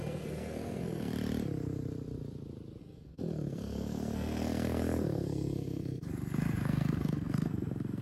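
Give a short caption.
XPRO 125cc dirt bike's single-cylinder four-stroke engine running under load while riding, its note rising as it is revved up through the gears and dropping back, several times over. Gravel crunches and sprays under the knobby tyres.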